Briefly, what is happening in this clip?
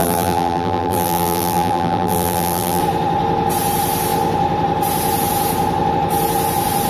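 Paint spraying rig's motor or compressor running with a steady, loud hum.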